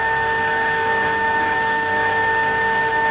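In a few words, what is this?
electrical hum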